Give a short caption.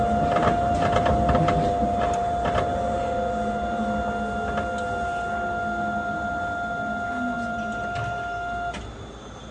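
Astram Line 6000-series rubber-tyred automated guideway train heard from inside the car as it slows down. The drive's whine falls steadily in pitch over a constant electrical tone and a higher one.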